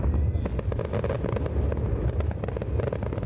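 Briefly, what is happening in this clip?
Fireworks display going off without a break: deep booms and crackling bursts, one after another.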